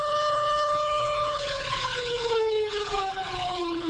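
Civil defense warning siren, the signal to take cover. It holds one steady tone, then from about one and a half seconds in slowly falls in pitch.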